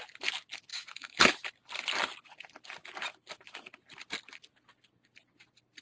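Trading-card pack wrapper crinkling and tearing open by hand, with a sharp rip about one and a half seconds in, then sparser rustles and light snaps of a stack of cards being handled.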